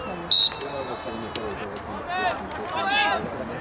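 Umpire's whistle: one short, sharp blast about half a second in, its tone trailing off within the next second. Players' shouts follow twice later on, with a few sharp clacks of hockey sticks on the ball.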